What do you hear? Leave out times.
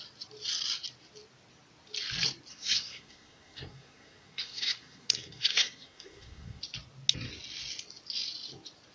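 Kitchen knife cutting through parboiled, softened quince: about a dozen short, soft rasping cuts at an irregular pace.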